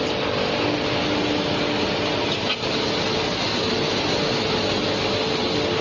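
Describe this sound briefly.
Glass grinding and polishing machine running.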